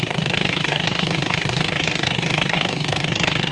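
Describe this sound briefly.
Small boat engine running steadily at cruising speed, a constant drone pushing a narrow boat along.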